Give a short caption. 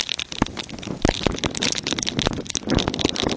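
Storm rain and hail pelting the camera close to the microphone: dense, irregular sharp cracks and pops over a hiss of wind-driven rain.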